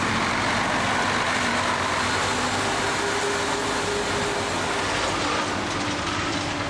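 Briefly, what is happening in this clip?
Mercedes-Benz Actros tipper trucks' diesel engines running as the trucks manoeuvre, a steady low engine drone under broad noise.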